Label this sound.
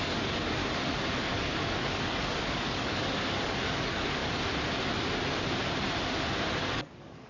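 hiss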